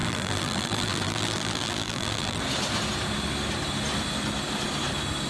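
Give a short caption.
New Holland TD5.90 tractor running steadily while it drives a Maschio round baler that is picking up straw.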